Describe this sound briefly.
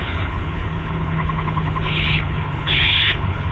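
Barn owl nestlings giving rasping, hissing food-begging calls, about six short bursts.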